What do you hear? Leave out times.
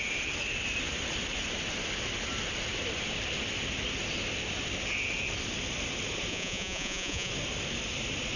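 Steady rush of running, splashing water at a pond.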